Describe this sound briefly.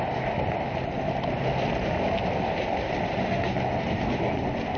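Off-road vehicle's engine revving hard under load.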